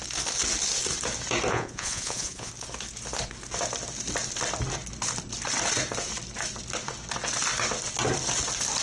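Padded mailer crinkling and rustling as it is slit open with a pocket knife and then handled, a continuous run of irregular crackles.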